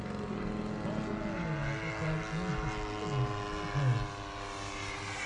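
Radio-controlled model airplane engine running steadily as the plane flies past overhead, its pitch falling as it goes by near the end.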